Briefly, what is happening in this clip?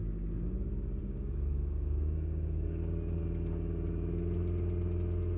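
An engine running steadily.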